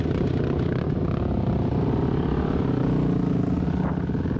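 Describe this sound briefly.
ATV engine running while the quad rides along a dirt track, its pitch rising and falling a few times with the throttle.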